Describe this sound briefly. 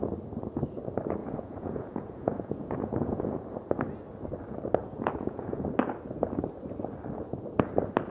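Many distant fireworks and firecrackers going off at once across a town, blending into a continuous rumble of overlapping bangs, with frequent sharper cracks standing out at irregular intervals.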